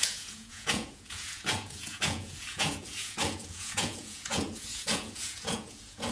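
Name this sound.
scissors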